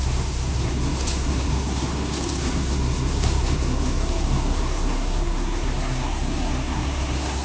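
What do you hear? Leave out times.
Tractor-powered threshing machine running steadily under load while straw is fed into it. A low, steady tractor-engine drone sits under the rushing noise of the thresher's drum and fans.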